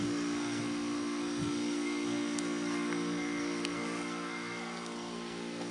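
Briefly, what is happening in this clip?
A steady hum of several held tones, even in level throughout.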